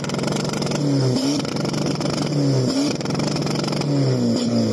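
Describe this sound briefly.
Volkswagen car engines revved hard while parked, three cars in turn: the first revved up and down over and over.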